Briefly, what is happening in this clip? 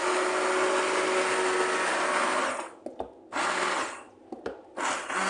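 Electric stick blender puréeing a thick cooked sauce in a pan.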